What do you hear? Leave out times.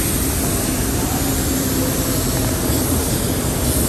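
Gravity-feed compressed-air paint spray gun spraying paint, a steady hiss.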